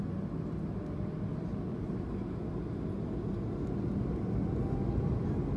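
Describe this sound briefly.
Airbus A220-300's Pratt & Whitney PW1500G geared turbofan engines heard from inside the cabin.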